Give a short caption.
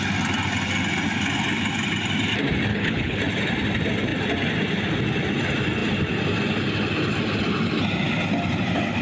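Harvester's engine running steadily and loud.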